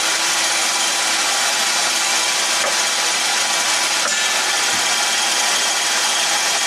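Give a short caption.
Benchtop table saw running steadily.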